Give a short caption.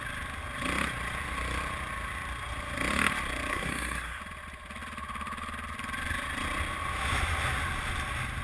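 Dirt bike engine running under load, its revs rising and falling again and again as it climbs a rocky trail, heard from the rider's helmet. Scattered knocks and clatter from rocks.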